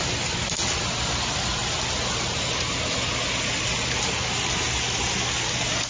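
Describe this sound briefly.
Leaves and branches of a dense shrub rustling as someone pushes into it, with a couple of brief sharp snaps, over a steady low hum.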